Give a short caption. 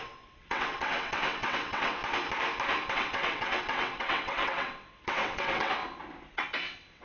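Hand hammer beating out dents in a dented excavator cover panel laid on a steel plate.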